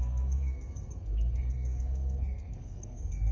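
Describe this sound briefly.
Outdoor insect and bird chorus.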